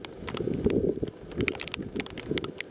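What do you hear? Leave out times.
Strong gusty wind buffeting the microphone in repeated surges, with many sharp ticks from wind-driven salt rain striking it. The waterspout's own roar is drowned out by the wind.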